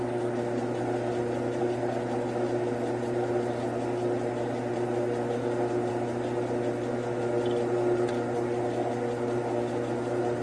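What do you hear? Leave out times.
Grizzly G9972Z metal lathe running steadily for thread cutting.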